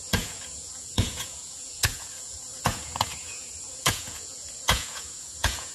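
A long pole jabbed down into packed dirt, seven sharp thuds at a steady pace of a little over one a second, some followed by a smaller knock. A steady high insect drone runs underneath.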